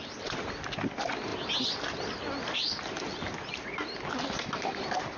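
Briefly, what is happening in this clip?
Footsteps crunching through dry grass and twigs, with short sharp crackles throughout.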